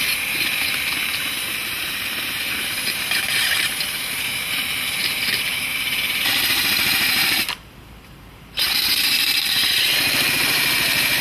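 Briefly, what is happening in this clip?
Small handheld rotary tool running at high speed with a steady high whine as its small wheel cleans and polishes the brass tube of a carnyx. It stops and restarts several times.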